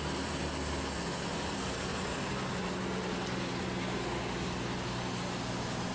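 Steady city street traffic noise, with the low, even hum of a vehicle engine running.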